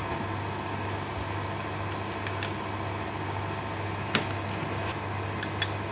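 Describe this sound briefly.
A steady low mechanical hum, with a few light clicks and taps of an angle grinder's metal flange lock nut and pin spanner being handled as the disc is fitted.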